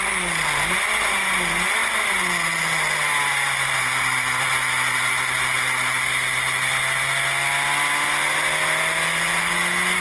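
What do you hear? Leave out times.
Onboard sound of a Formula Renault single-seater's engine at racing speed, over a steady rush of wind.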